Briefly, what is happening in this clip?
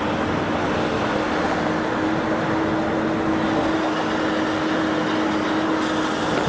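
Steady road noise and engine hum of a vehicle driving along an elevated road.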